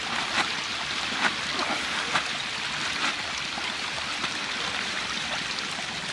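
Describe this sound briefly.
Steady watery rush with a few small splashes and clicks, from a pond crowded with hybrid magur catfish fry at the surface.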